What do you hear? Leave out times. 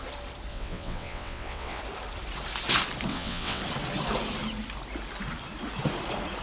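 African savanna elephants sloshing and splashing in a muddy river.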